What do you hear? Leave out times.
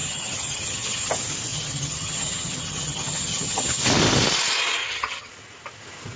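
Steam hissing from an aluminium pressure cooker's vent, spitting dal froth out onto the lid.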